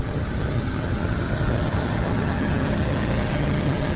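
BMW F850GS Adventure's parallel-twin engine accelerating in fifth gear, its note rising slowly as speed builds, under heavy wind rush on the microphone.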